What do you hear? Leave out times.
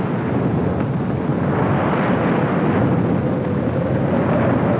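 Floodwater pouring over the crest of a dam in a huge cascade, making a steady, deep rushing noise.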